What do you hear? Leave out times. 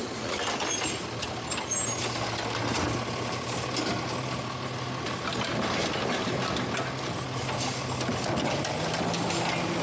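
Automated side-loader recycling truck.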